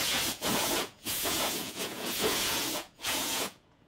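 Compressed-air blow gun on a compressor hose, blasting dust off the outside of a PC case in four loud hissing bursts. The longest burst lasts nearly two seconds, and the air cuts off about three and a half seconds in.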